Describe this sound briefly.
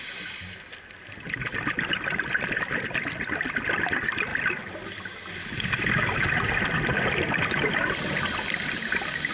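Scuba diver breathing through a regulator underwater: exhaled bubbles gurgle out in a burst with each breath, about six breaths in a steady rhythm, with quieter gaps between them.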